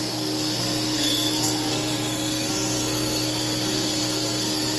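Surgical smoke evacuator suction running steadily with a low hum while a laser treats the skin of the nose, drawing away the burning-tissue plume. A short faint high beep sounds about a second in.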